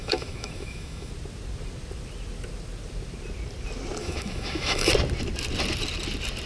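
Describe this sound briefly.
Scattered sharp clicks and knocks from a baitcasting rod and reel being handled and cast.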